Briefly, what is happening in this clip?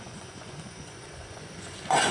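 Steel ladle stirring and scraping in a steel pot of cola boiled down to a thick, tar-like syrup.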